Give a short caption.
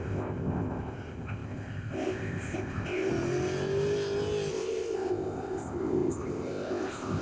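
A drift car's engine revving hard and dropping again and again as it slides through the corners, with its tyres skidding and squealing.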